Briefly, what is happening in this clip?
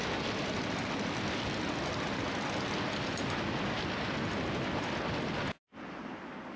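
Wind rushing over the microphone while riding a bicycle along a cycle path, a loud steady noise.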